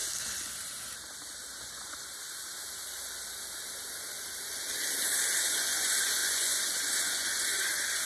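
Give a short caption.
N scale model train running on its track.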